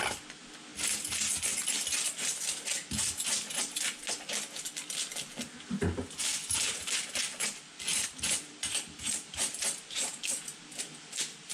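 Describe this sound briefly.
Large kitchen knife scraping on a wooden chopping board and over a tilapia.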